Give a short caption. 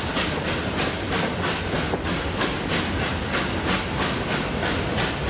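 Steam-hauled heritage train running steadily, with wheels clacking in a regular rhythm over the rails and steam hissing.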